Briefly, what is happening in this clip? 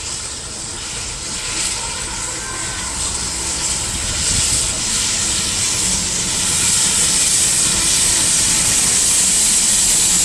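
Steam locomotive hauling a passenger train into the station, its steam hiss growing steadily louder as it approaches and runs past close by.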